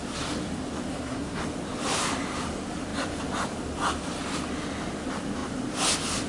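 Pen drawing lines on sketchbook paper: faint, short scratching strokes with brief pauses between them.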